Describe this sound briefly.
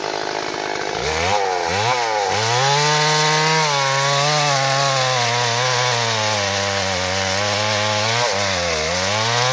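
Two-stroke chainsaw cutting into an acacia trunk.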